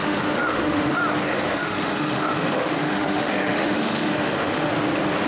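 A crow calling: a run of about six short caws about half a second apart, fading out after two and a half seconds. High chirping runs over the middle of the stretch, with a steady low hum underneath.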